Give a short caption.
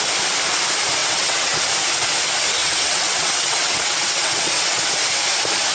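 Steady, even rush of water from a mountain stream and waterfall, with a couple of faint knocks.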